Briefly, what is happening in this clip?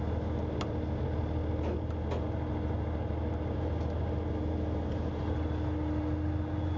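Engine and machinery of a steel commercial fishing boat running with a steady drone and hum.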